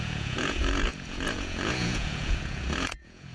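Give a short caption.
Dirt bike engine revving up and falling back repeatedly as it is ridden hard over rough ground, with wind rushing over the helmet-mounted microphone.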